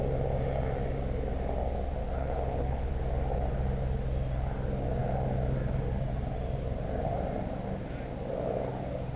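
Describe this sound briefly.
A steady low motor-like hum.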